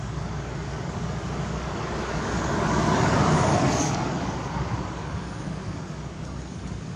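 A road vehicle passing: a steady rush of traffic noise that swells to a peak about two and a half to three and a half seconds in, then fades.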